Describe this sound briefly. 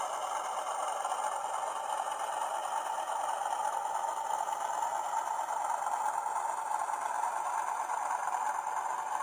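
OO gauge model Class 40 diesel locomotive running along the layout hauling a rake of model sliding-wall vans. A steady running sound whose pitch drifts slowly.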